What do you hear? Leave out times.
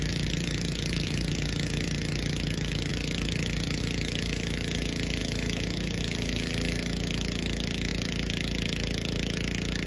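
Garden tractor pulling engine running hard under load as it drags a weight-transfer sled down the track, a steady pulsing engine beat.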